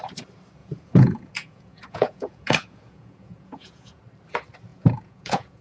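Hands handling a shrink-wrapped trading-card box and writing a number on its wrap with a marker: scattered short taps, rubs and squeaks, with one louder knock about a second in.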